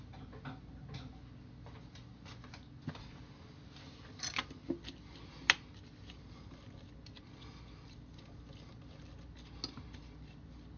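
Plastic spoon stirring and breaking up wet chunks of food in a stainless steel bowl: scattered light clicks and taps against the metal, the sharpest about five and a half seconds in.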